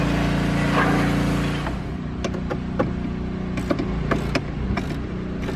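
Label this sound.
dashboard trim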